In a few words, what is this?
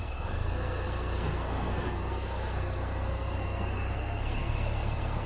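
vehicle engine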